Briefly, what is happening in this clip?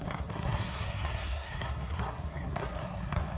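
The Mirage volcano show erupting: a steady loud rushing of its water jets and gas flames over a deep, continuous rumble.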